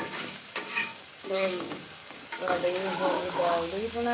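Steel ladle stirring meat and lentils frying in ghee in an aluminium pot, at the bhunai stage: the ladle clinks and scrapes against the pot over a steady sizzle. A wavering pitched scraping tone comes briefly a little over a second in and again through the second half.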